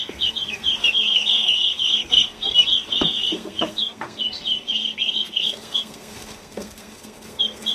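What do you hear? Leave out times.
Ducklings peeping in bursts of rapid, high chirps.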